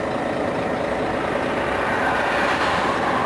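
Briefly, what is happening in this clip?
Scania CN113ALB articulated city bus heard from inside the cabin: its diesel engine winds down in pitch as the bus slows to a stop.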